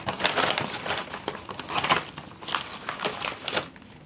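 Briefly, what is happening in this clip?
A tape-covered paper blind bag being crumpled and torn open by hand.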